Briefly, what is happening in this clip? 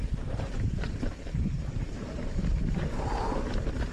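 Trek Fuel EX 7 mountain bike ridden along a wet, muddy trail: steady wind rumble on the action-camera microphone, with tyres rolling through mud and short knocks and rattles from the bike over bumps.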